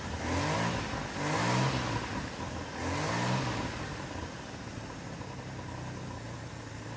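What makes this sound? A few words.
car engine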